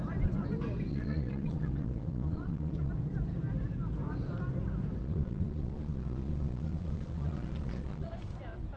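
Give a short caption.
Outdoor city ambience.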